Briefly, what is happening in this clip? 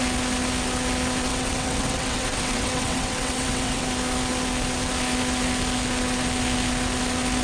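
Beaver airplane's propeller engine running steadily, heard from a camera on board: one loud, even drone with many overtones.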